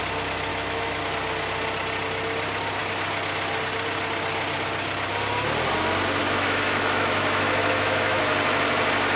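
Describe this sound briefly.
Tractor engine running, heard from inside the cab, its note shifting a few times as engine speed changes.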